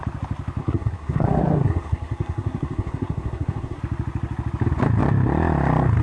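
Enduro dirt bike's single-cylinder engine chugging at low revs as the bike is worked through deep mud. It is revved up in two bursts, briefly about a second in and for longer around four and a half seconds in.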